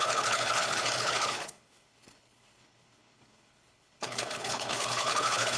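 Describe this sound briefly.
Sewing machine stitching rickrack onto a fabric pocket in three runs.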